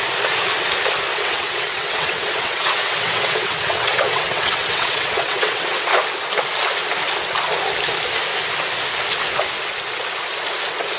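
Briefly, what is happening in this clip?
Sea water lapping and sloshing against rocks and a boat's hull: a steady wash with small splashes and drips here and there.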